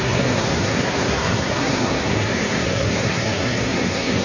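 Fountain jets splashing into a pond: a steady, even rush of falling water.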